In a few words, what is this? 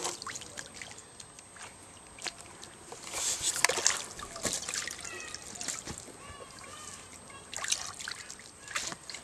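water splashing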